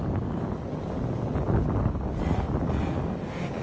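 Loud, low wind rumble on the microphone mixed with the running engine and tyres of a Toyota Corolla KE70 wagon driving off-road through tall grass.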